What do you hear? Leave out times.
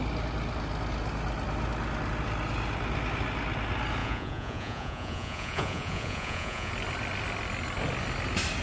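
Heavy dump truck reversing.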